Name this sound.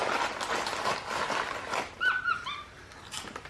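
chewing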